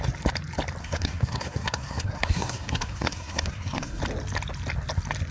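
A dog lapping liquid from a shallow plastic dish: quick wet tongue clicks, about three or four a second and fairly irregular, over a low steady hum.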